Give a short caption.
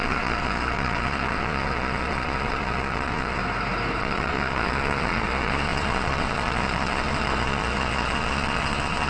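International VT365 6.0-litre turbo-diesel V8 of a 2008 International MXT idling steadily.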